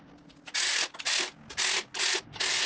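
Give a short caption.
Hand ratchet running cylinder head bolts down on a V8 engine.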